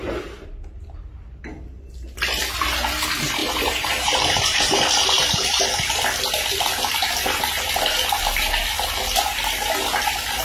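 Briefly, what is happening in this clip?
A few light knocks.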